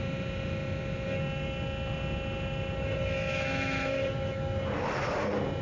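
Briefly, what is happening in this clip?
Cincinnati 90FMII CNC hydraulic press brake running.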